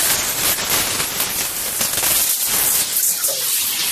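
Hands squishing and rubbing a hair treatment cream through long wet hair: a wet rustle full of small clicks, loudest about three seconds in.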